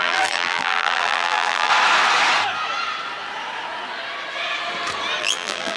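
Arena crowd cheering and shouting after a badminton rally, cut off suddenly about two and a half seconds in, leaving a quieter murmur of voices in the hall.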